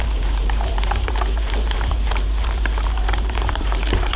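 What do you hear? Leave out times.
Wire balloon whisk stirring whipped cream into a white chocolate mousse mixture in a glass bowl. It gives a run of quick, light clicks and ticks as the wires hit the glass and pass through the cream.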